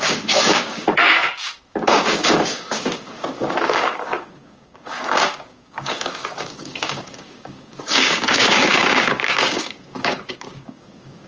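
A folded sheet of lined notebook paper being handled and unfolded: paper crinkling and rustling in irregular bursts with short pauses between them.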